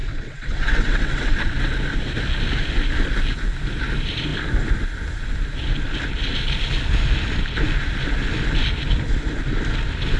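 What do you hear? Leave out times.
Wind buffeting an action camera's microphone over a snowboard sliding and carving on snow, with a low rumble and a hiss that swells and fades through the turns.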